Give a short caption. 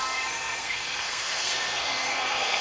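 Handheld blow dryer running continuously, blowing air over wet acrylic paint to push it across the canvas. It holds a steady low hum under the rush of air, and its level swells and dips slightly as it is moved about.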